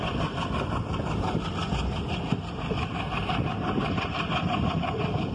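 Steady running noise of a passenger train in motion, wheels on the rails and carriages, heard from aboard.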